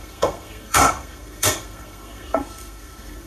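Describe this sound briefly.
Eggs being knocked against the rim of a glass jug to crack them: a handful of sharp, separate knocks.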